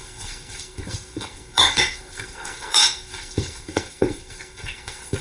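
Metal fork stirring chunky guacamole in a glass bowl: irregular soft clinks and scrapes of the fork against the glass, with two sharper clinks about one and a half and two and a half seconds in.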